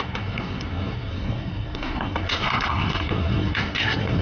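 Cooked green mussel shells clicking and clacking against each other and a plastic bowl as they are moved in by hand: a few light clicks near the start, then a quick cluster of them in the second half.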